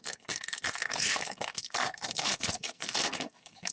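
Foil wrapper of a trading-card pack being torn open and crinkled by hand, a loud irregular crackling that stops near the end.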